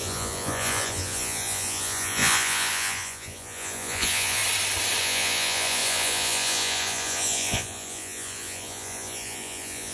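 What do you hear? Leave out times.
Vacuum cleaner running, its narrow nozzle sucking air with a steady hiss that swells and dips in loudness as the nozzle moves.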